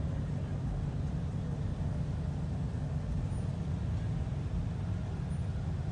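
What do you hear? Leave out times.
A motor vehicle's engine running steadily, a low, even drone that holds the same pitch throughout.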